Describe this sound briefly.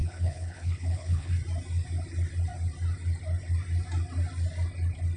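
Riverboat engine running steadily, a low throb pulsing in a fast, even beat.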